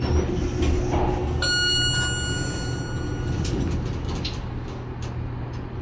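Montgomery Vector traction elevator arriving at a floor: a single arrival chime rings out about one and a half seconds in and fades over about two seconds, and the car doors slide open, over a steady low hum.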